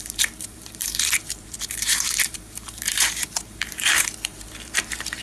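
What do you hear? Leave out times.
Glossy slime being pressed and peeled out of plastic mould trays by hand.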